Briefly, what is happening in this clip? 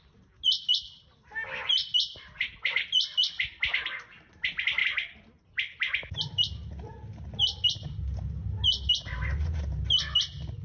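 Caged rain quail calling over and over in quick runs of short, sharp, high notes.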